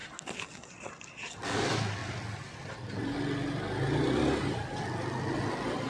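A few sharp clicks and knocks as a motorcycle helmet is handled and fastened, then from about two seconds in a motorcycle engine runs louder and steadily, with a low hum.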